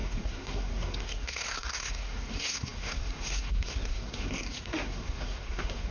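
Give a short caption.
A cat biting and chewing a small fish held in its paws, with irregular crisp crunches.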